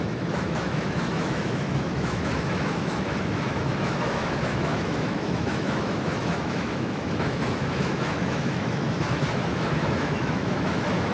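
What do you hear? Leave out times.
Freight train of tank wagons rolling past close by: a continuous run of wheel clatter and rail-joint clicks, steady in level throughout.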